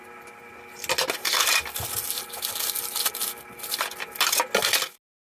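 Clear plastic bag of small parts crinkling and rustling as it is handled, together with cardboard box handling; sharp crackly rustles about a second in and again near the end, cutting off suddenly.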